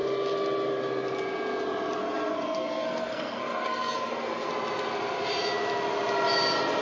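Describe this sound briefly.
Recorded Class 66 diesel engine sound (EMD two-stroke V12) played from a DCC sound decoder through a model locomotive's small speaker as the model runs with a freight train. The engine note holds steady.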